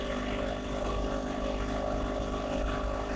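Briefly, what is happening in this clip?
Honda CB500X's parallel-twin engine running at a steady highway cruise, picked up by a dashcam microphone. An even engine drone holds one pitch throughout, over a low rumble of wind and road noise.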